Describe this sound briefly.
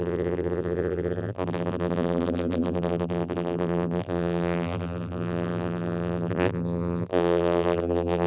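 Motorcycle engine running under way, its pitch climbing and dropping back several times as it accelerates through the gears, with wind noise on the microphone. The sound breaks off abruptly a few times.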